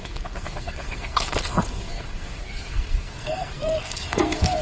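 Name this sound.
chicken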